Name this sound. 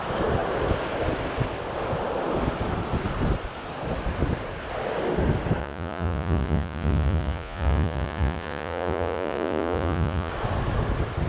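sea waves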